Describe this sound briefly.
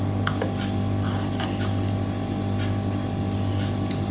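Metal spoons lightly clicking and scraping on a glass plate as chocolate cream is spread onto a pancake.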